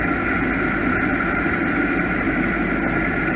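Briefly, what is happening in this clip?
Offshore powerboat engines idling, a steady even sound with no revving.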